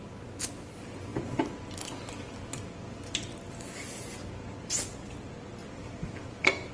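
Someone eating fried chicken wings: scattered short clicks and smacks of chewing, a second or more apart, the sharpest near the end.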